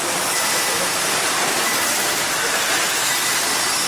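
Electric 2WD short course RC trucks racing on an indoor dirt track: a steady hiss of motors, gears and tyres on the dirt, with a thin high whine for a couple of seconds near the start.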